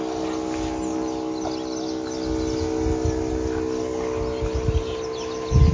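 A steady mechanical hum made of several held tones, with faint bird chirps over it. Near the end, loud low rumbles of wind or handling hit the microphone.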